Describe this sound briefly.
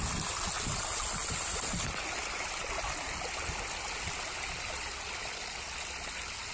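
Steady rushing of flowing water.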